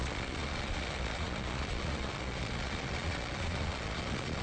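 Steady low rumble under an even hiss, with a faint high steady tone.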